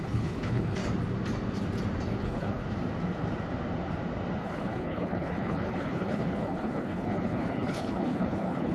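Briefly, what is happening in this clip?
Valmet-Strömberg MLNRV2 articulated tram running, heard from inside the passenger cabin: a steady low rumble of motors and wheels on rail.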